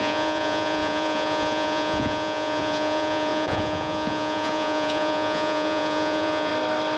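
Steady electric motor hum holding one constant pitch, with a few light knocks and clicks scattered through it.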